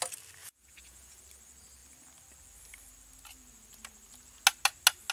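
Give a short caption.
Knife chopping pieces of water snake on a round wooden chopping block.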